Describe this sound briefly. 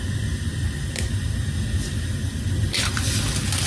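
Food sizzling in a hot frying pan.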